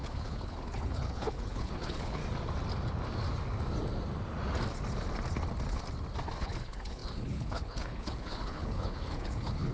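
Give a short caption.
Wind rushing over an action camera's microphone during a fast downhill mountain-bike run, with the bike's tyres on dirt, rocks and roots and the bike rattling and knocking over the bumps.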